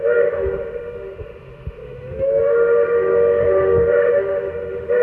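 Baldwin three-chime steam whistle blowing its three-note chord: one blast tails off about one and a half seconds in, then a second long blast starts and swells louder near the end.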